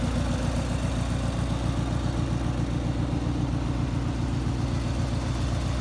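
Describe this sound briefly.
Engine of a 1997 Sears Craftsman riding mower running steadily at idle, with no change in speed.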